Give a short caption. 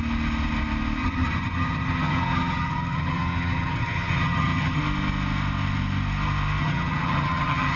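Yamaha TDM 900's parallel-twin engine running under load while riding, its pitch rising and falling with the throttle, with a few brief dips in between. Steady wind rush on the microphone underneath.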